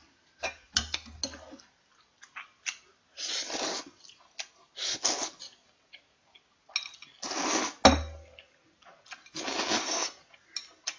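Noodles being slurped several times in short noisy bursts of about half a second each, with sharp clicks of metal tongs and a spoon against a bowl. One loud clink, a little after the middle, rings briefly.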